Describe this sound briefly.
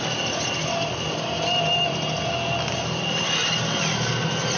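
Remote-control Komatsu PC360 hydraulic excavator model running, its hydraulic pump giving a steady high whine over a low hum as the boom and bucket work, with a few light clicks.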